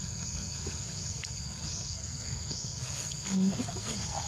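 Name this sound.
insects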